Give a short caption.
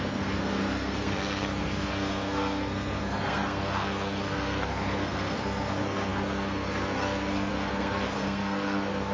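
Helicopter running steadily: a loud, even drone with a few steady low tones from the rotor and engine.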